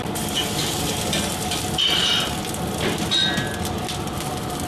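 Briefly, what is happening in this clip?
Foie gras sizzling steadily on a hot plancha (flat-top griddle), its fat frying, with a few light clicks of a metal utensil.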